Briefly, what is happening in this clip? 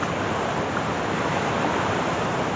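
Steady seaside ambience of surf and wind: a continuous even hiss with no distinct breaking waves.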